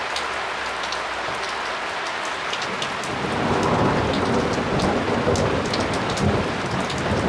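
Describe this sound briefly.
Heavy thunderstorm rain pouring down, with sharp drop ticks spattering on nearby surfaces.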